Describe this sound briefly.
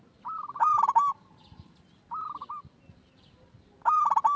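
Zebra dove (perkutut) cooing.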